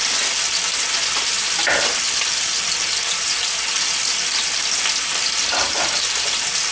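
Veal loin steak frying in oil in a nonstick pan: a steady sizzling hiss.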